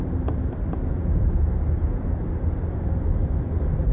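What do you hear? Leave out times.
Steady high-pitched insect chorus over a low rumble.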